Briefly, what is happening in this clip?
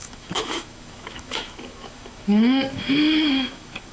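Close-up chewing and biting while eating, with scattered sharp clicks.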